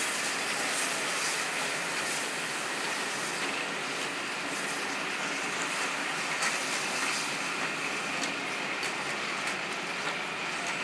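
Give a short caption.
Steam-hauled passenger train passing: the Peppercorn A1 Pacific 60163 Tornado and its coaches, wheels clacking over the rail joints.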